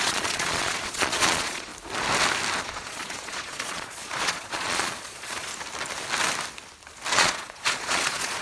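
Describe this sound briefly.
Large plastic tarp crinkling and rustling as it is handled and dragged, in irregular swells.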